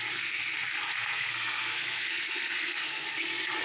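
Raw chicken pieces sizzling in hot ghee in a clay handi as they are stirred with a spoon, a steady hiss.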